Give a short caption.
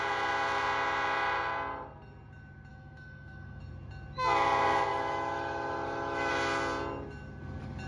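Diesel locomotive approaching with its engine working, a steady low rumble growing louder.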